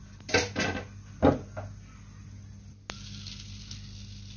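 Butter melting in a frying pan with a faint, even sizzle. A few short soft knocks come in the first two seconds, and a sharp click about three seconds in.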